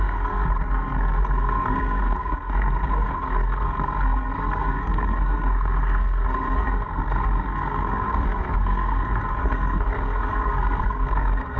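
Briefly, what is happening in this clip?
Mongoose Argus fat bike rolling along a dirt and gravel road: a steady rumble of the wide tyres on the ground, with a constant hum over it and wind on the microphone.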